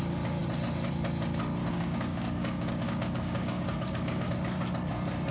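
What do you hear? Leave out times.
Lada inline-four engine converted to two-stroke, running roughly at low revs: a steady low drone broken by rapid, irregular popping. It is barely keeping itself running, only trying to work at low revs.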